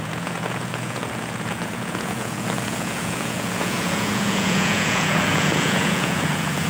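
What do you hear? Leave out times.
Steady rain falling on pavement and a wet road, with vehicles now and then passing on the wet road: engine hum and tyre hiss.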